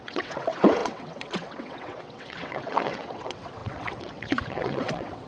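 Kayak paddle blades dipping into and pulling through lake water, an irregular run of splashes and drips with each stroke, the loudest about half a second in.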